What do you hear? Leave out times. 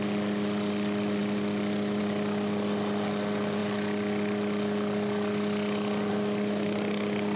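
Helicopter running close by.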